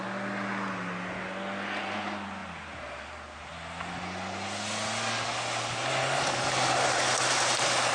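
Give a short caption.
Rally-type race car's engine revving hard on a gravel track.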